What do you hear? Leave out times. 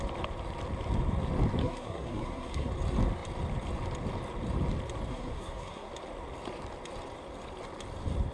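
Wind buffeting the microphone of a camera on a moving bicycle: a gusty low rumble that swells and fades.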